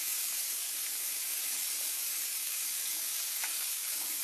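Yogurt-marinated chicken wings sizzling steadily in a little oil on a hot iron tawa, the moisture from the yogurt marinade making the oil spit.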